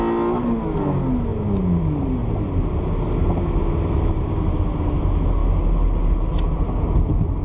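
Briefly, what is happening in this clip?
Toyota 2GR-FE 3.5-litre V6 in a mid-engined MR2, heard from inside the cabin under acceleration.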